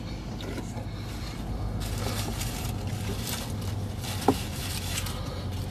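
Paper burger wrapper crinkling and rustling as it is handled, most in the middle, over a steady low hum.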